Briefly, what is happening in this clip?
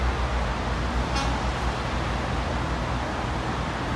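Steady low rumble and hiss of a distant approaching CSX freight train's diesel locomotives mixed with road traffic.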